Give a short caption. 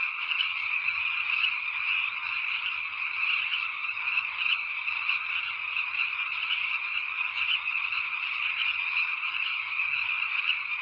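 A steady night chorus of frogs, dense rapid trilling that runs on without a break.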